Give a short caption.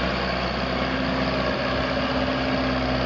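John Deere 3020's four-cylinder gas engine idling steadily.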